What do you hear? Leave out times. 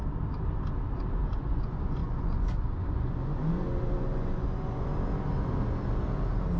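In-cabin road noise of a Subaru Forester e-BOXER hybrid at motorway speed: steady tyre rumble and wind noise with its 2.0-litre boxer engine running underneath.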